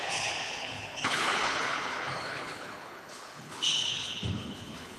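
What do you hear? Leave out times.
Squash rally: the ball smacks off the rackets and walls again and again at an uneven pace, with short high squeaks of court shoes on the wooden floor.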